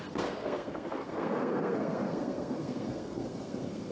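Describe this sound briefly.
Fireworks going off.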